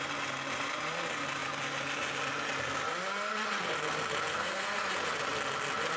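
National electric blender running, grinding tomatoes and onions into a paste. The motor's hum dips in pitch briefly about halfway through, then steadies.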